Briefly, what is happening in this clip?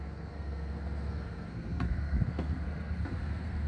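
Scania V8 diesel truck engine pulling a loaded semi-trailer, its deep drone growing louder as it approaches, with a thin high turbo whistle that slowly falls in pitch.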